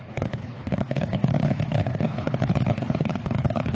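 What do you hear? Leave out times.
Fireworks display.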